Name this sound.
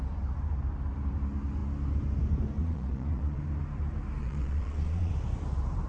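engine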